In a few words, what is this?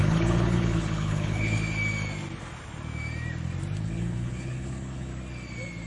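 car engine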